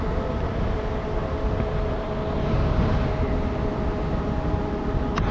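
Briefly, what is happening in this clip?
A 72-volt e-bike's 12 kW hub motor whining steadily while riding, its pitch drifting slightly with speed.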